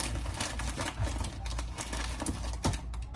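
Food packages, bags and boxes being handled: rustling with a quick run of small clicks and taps and a sharper knock about two and a half seconds in, over a low steady hum.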